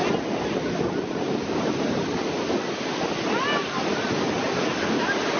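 Wind buffeting the microphone over choppy river water, a steady rushing noise, with a few short voice-like cries about halfway through.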